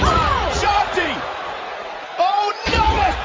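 A wrestler's body slammed onto the canvas of a wrestling ring: heavy thuds on the mat near the start and again about two and a half seconds in, with voices shouting in between.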